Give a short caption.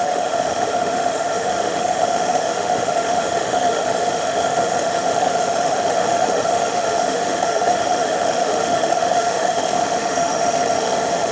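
Homemade 20 mm gas burner with computer-fan forced air, firing steadily.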